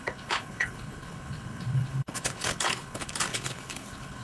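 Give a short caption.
Dry foods such as cereal, pasta and oats being poured from plastic packets into glass jars, with packaging crinkling and rustling and sharp taps and clicks of glass and lids being handled.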